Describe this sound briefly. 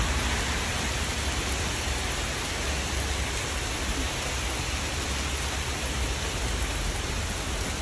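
Steady rain falling on surfaces, an even hiss without a break.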